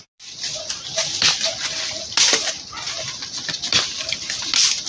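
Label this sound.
fire crackling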